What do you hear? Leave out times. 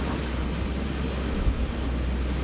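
Earth-moving machines (skid-steer loaders and an excavator) running, with a steady diesel engine drone.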